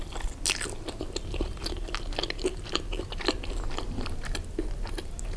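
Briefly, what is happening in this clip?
Crunching and chewing of a crumb-coated fried cheese pizza stick close to a microphone, with many sharp crackles scattered throughout.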